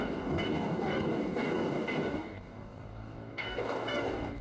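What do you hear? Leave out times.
Train running on rails.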